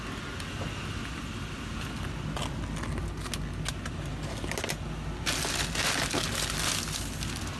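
Van door latch clicking as the door is opened by its handle, a few knocks, then plastic grocery bags rustling loudly for a couple of seconds, over a steady low rumble.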